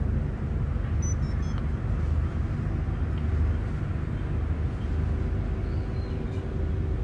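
Mother cat purring as her newborn kittens nurse: a low rumble that swells and eases about once a second with her breathing.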